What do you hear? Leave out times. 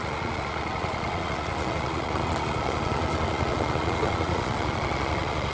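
Honda Pioneer 1000 side-by-side on rubber tracks, its engine running.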